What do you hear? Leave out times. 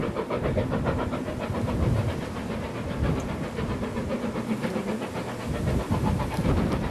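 LMS Black 5 4-6-0 steam locomotive No. 45428 working hard up the grade, its exhaust beating in a fast, steady rhythm of chuffs with a hiss of steam.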